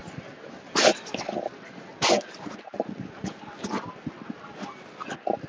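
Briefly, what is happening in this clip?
Garbled, broken-up live-stream audio.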